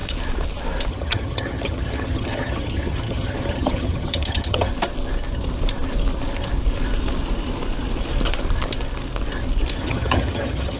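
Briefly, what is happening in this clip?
Mountain bike ridden over a rough, wet trail, heard from a camera mounted on the bike: a steady rumble from the tyres and wind.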